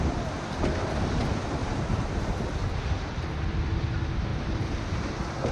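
Rushing white water of river rapids churning around a raft, loud and steady, heard close through an action camera's microphone.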